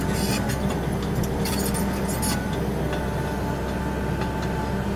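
Hitachi demolition excavator's diesel engine and hydraulics running steadily. Two short bursts of crackling and clinking, about half a second in and again from about one and a half to two and a half seconds in, fit concrete and debris breaking off the building.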